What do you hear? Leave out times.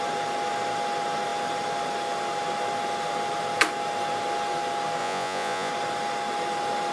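BGA rework station beeping: one high beep.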